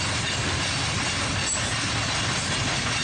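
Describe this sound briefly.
Diesel-hauled freight train rolling past at close range.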